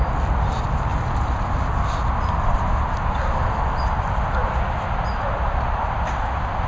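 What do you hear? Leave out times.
Two Staffordshire bull terriers breathing and snuffling close to the microphone as they move about, over a steady low rumble of wind on the microphone.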